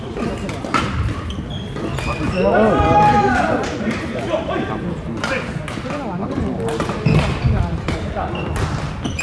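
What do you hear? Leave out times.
Badminton in a large sports hall: frequent sharp knocks of rackets striking shuttlecocks from several courts, mixed with players' and onlookers' voices, all echoing in the hall.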